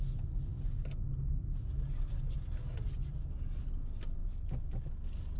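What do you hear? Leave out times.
Car driving on the road, heard from inside the cabin: a steady low rumble of engine and tyres.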